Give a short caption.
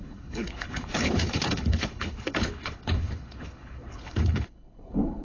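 Knocks, clicks and footfalls on a boat deck as a person moves about and handles gear.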